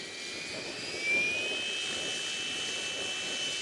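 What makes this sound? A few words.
RC helicopter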